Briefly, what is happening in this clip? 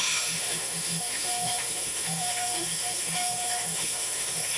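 Electric arc welding.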